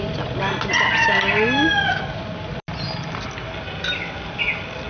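A rooster crowing once, starting about a second in: a call of a little over a second that falls away at the end. A few light clinks of spoons against the bowls.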